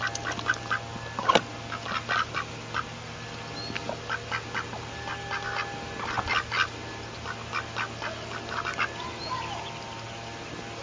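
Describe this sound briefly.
White domestic ducks quacking, in runs of short repeated calls, over a low steady hum.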